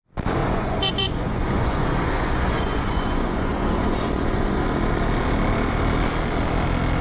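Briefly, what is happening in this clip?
KTM Duke motorcycle ridden at road speed: engine and wind noise run steadily.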